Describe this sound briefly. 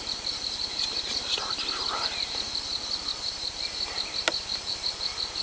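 A steady, high, fast-pulsing insect trill.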